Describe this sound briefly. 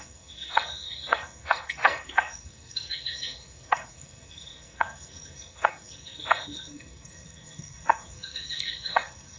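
Steady high-pitched insect drone.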